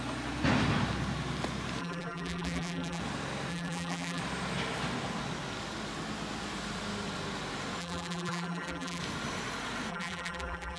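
Garbage truck engine running steadily, with one loud bang about half a second in.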